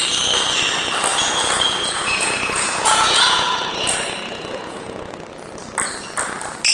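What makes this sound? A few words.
table tennis ball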